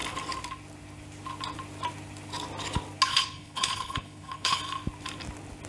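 Black plastic hose valves of a canister aquarium filter being handled and turned in the hands, with irregular clicks, light knocks and rubbing of hard plastic. A low steady hum runs underneath.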